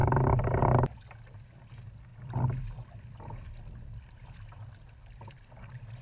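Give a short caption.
Wind buffeting the microphone on a kayak's bow, with choppy water slapping the hull and the paddle blades splashing through the waves. Louder surges of splashing come several times.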